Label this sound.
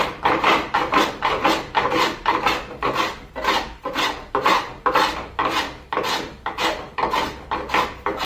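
hand plane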